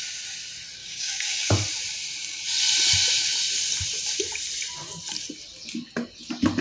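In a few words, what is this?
pouring water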